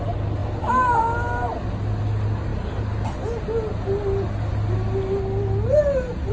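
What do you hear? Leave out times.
A man singing along without clear words, his voice wavering and sliding in pitch in short phrases, over a steady low hum.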